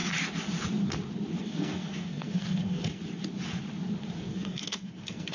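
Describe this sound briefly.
Camouflage duct tape being pulled off the roll and wrapped around a backpack's nylon hip-belt strap: irregular ripping and crinkling bursts with a few sharp clicks, over a steady low background rush.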